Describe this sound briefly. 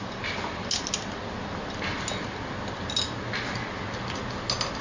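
Scattered light clicks and ticks at uneven intervals.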